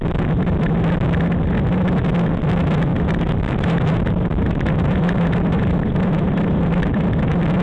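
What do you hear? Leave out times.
Class 5 land yacht running at speed on hard sand: a loud, steady rumble of its wheels rolling over the surface and the chassis shaking, picked up through a camera fixed to the yacht, with a steady low drone under it.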